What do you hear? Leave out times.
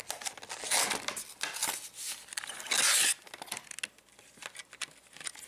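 Clear plastic blister of a toy car package being crinkled and pried open by hand, giving irregular crackling rustles and small clicks.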